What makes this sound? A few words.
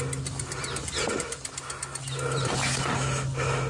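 breathing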